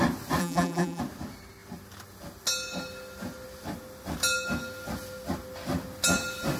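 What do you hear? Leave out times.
Narrow-gauge steam tank locomotive of the Molli line working hard as it pulls away with its train, its exhaust chuffs coming quicker and louder over steam hiss.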